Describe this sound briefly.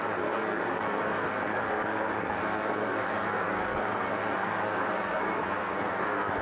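FPV racing drone's motors and propellers running steadily, heard from the camera on board as a dense whirring hiss with faint steady tones, broken by many short low buffets of wind on the microphone.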